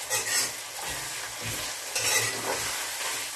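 Metal spoon stirring onions and carrots frying in a metal pot, over a steady sizzle; two louder scrapes come about half a second and two seconds in.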